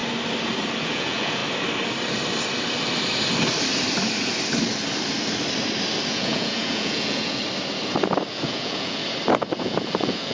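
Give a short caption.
Steady drone of road and engine noise inside a moving car.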